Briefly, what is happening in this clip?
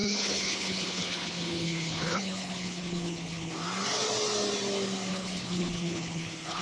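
RP3 dynamic rowing machine's air-braked flywheel whirring under a steady rowing rhythm: with each drive a loud whoosh and a quick rise in pitch.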